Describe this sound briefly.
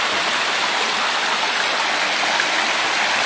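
Backyard waterfall and rocky stream: water steadily splashing and running over stones, growing louder.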